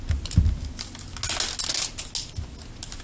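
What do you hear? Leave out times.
Plastic packaging being torn open and unwrapped by hand: scattered clicks and crinkling.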